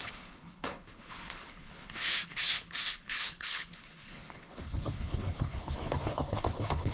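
Four quick squirts from a spray bottle of soapy water, about half a second apart, then from about four and a half seconds in, rapid back-and-forth rubbing of wet 2500-grit waterproof sandpaper on a plastic headlight lens: the final fine-grit wet-sanding stage of restoring a hazy headlight.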